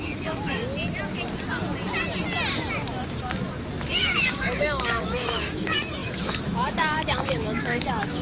仁愛公園, Yonghe Dist., New Taipei City - in the Park
Children, In Park
Sony Hi-MD MZ-RH1 +Sony ECM-MS907
New Taipei City, Taiwan, 30 June 2011